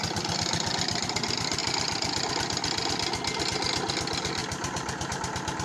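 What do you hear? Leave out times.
Rebuilt 16 HP Peter diesel engine, fitted with new piston, rings and sleeve, running steadily with an even firing beat while belted to a water pump.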